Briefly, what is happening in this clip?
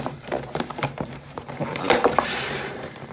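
Handling and rummaging through the contents of a drone's cardboard box: a few sharp knocks.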